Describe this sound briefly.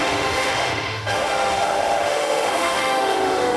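BNSF freight locomotive horn blowing a multi-tone chord: two short blasts.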